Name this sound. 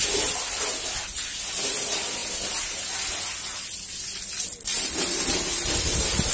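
water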